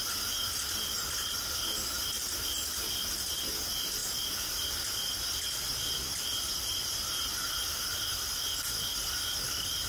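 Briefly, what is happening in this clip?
A steady evening chorus of chirping insects: several high, continuous trills, one of them pulsing at an even, fast beat.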